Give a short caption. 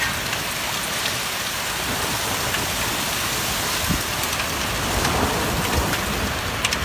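Heavy rain falling steadily during a thunderstorm.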